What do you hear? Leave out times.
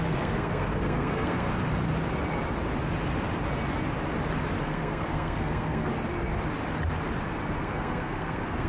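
City street traffic: a steady hum of passing vehicles on the road.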